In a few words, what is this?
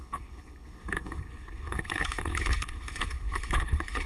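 airsoft gun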